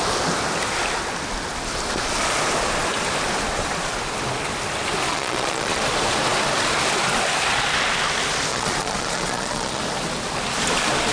pebble beach near Poseidon Café, Palaiokastrites, Greece - ocean surf on pebble beach at palaiokastrites
Recorded on the pebble beach near Poseidon Café with a Sony PCM-M10